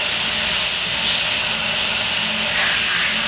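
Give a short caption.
Shower running: a steady hiss of water spraying down onto a person standing in a tiled shower stall.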